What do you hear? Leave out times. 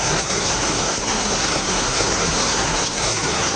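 Rain falling steadily on wet cobblestones, a dense, even hiss of drops.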